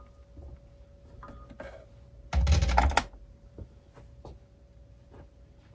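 Clicks and knocks of hands handling a TEAC 144 Portastudio mixer's cables, knobs and buttons, with one louder, rougher burst of handling noise a little under two and a half seconds in. A faint steady tone runs underneath.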